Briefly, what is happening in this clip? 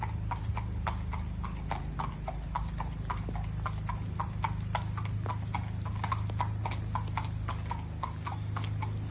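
Hooves of a five-year-old Irish Draught x Thoroughbred mare walking on wet concrete.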